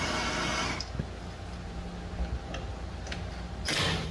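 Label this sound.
gas torch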